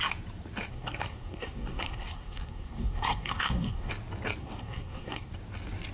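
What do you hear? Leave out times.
Crispy fried anchovies being chewed, in irregular sharp crunches.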